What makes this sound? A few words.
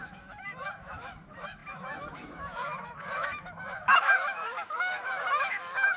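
goose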